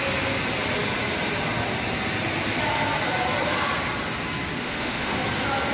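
Steady background noise with faint distant voices.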